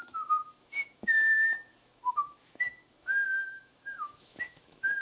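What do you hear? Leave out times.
A person whistling a wandering tune: a string of clear single notes, some held and some sliding up or down, with a few sharp clicks in between.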